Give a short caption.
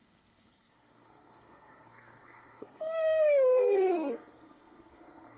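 Owl calls.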